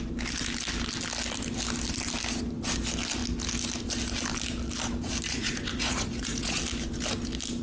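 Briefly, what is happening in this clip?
Scrunched baking-paper muffin case crinkling and crackling as it is peeled off a freshly baked muffin.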